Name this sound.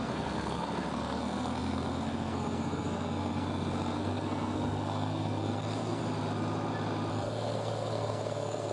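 tractor engine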